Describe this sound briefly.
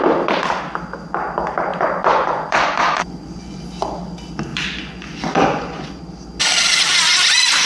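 Cordless impact driver driving long masonry screws through a speaker bracket into concrete and brick, in bursts.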